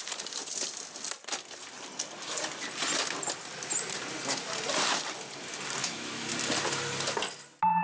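Chunks of ice clattering and rattling with many irregular sharp knocks as they are packed into the gap between an outer wooden tub and an inner iron drum. The rattle stops shortly before the end.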